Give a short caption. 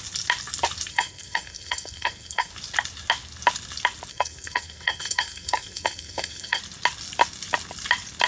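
Wooden pestle pounding red chillies in a wooden mortar.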